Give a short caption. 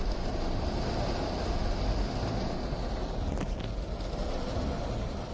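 Strong storm wind with heavy rain: a steady rushing noise with a deep rumble from the wind buffeting the microphone.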